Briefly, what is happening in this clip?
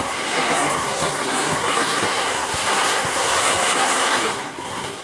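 A green-and-orange-striped electric commuter train passing close by, its wheels clattering rapidly over the rail joints, with a container freight train rolling past on another track.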